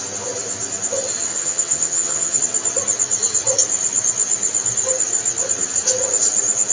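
Crickets chirping: a steady, high-pitched pulsing trill, with a couple of faint clicks near the start.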